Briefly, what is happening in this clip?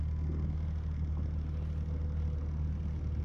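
A small boat's engine running steadily.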